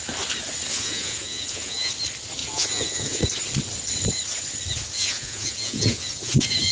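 Irregular footsteps on wet grass and muddy ground, with a louder thump near the end, over a faint steady high tone and a few short chirps.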